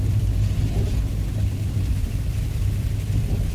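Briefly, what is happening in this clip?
Inside a car driving in rain: a steady low rumble of road and engine noise, with the hiss of tyres on wet pavement and rain on the car.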